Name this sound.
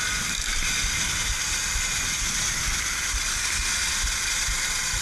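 electric motor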